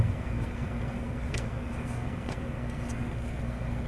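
A single dull thump just after the start, then two faint clicks, over a steady low electrical hum.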